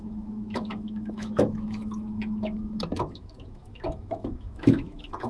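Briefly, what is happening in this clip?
Small splashes and clicks of water lapping against a jon boat's hull.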